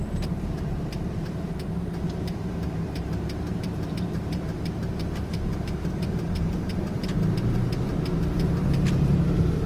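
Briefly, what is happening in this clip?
Car engine and road noise heard from inside the cabin as the car drives slowly, the engine note shifting now and then.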